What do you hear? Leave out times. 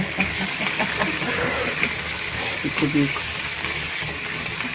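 Fish frying in hot oil in an iron kadai.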